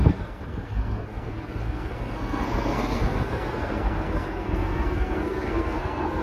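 Road noise inside a moving car: a steady low rumble of engine and tyres, louder for about the first half-second.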